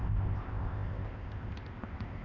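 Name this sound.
vehicle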